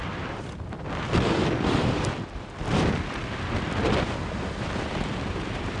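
Heavy wind rush buffeting the microphone of a bored-up 175cc Yamaha NMax scooter riding at speed, surging in gusts every second or so, with the scooter running beneath it.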